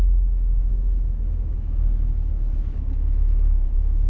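Scania S500 truck's diesel engine running at low speed, a steady deep rumble heard from inside the cab.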